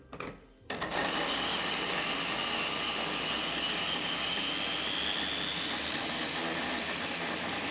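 Electric mini food chopper running, chopping garlic, shallots and soaked dried chillies. A few knocks first, then the motor starts about a second in and runs steadily, its whine rising slightly in pitch.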